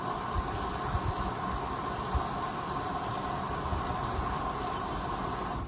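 Hoover front-loading washing machine running with a water-soaked carpet in the drum: a steady motor hum with a thin whining tone over irregular low thuds. The machine sound stops abruptly near the end.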